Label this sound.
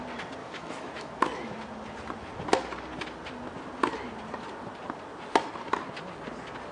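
tennis ball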